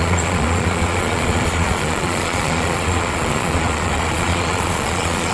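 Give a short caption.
Steady outdoor background noise.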